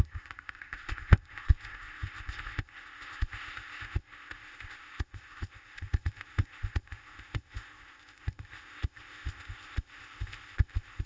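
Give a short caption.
Downhill mountain bike riding over a rocky trail: wind buffeting the helmet-mounted camera's microphone as a steady rumble, with constant rattles and knocks from the bike clattering over stones.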